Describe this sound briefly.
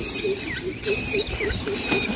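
Birds chirping over and over.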